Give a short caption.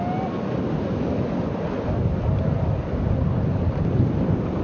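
Steady wind buffeting the microphone over breaking surf, with jet ski engines running faintly under it.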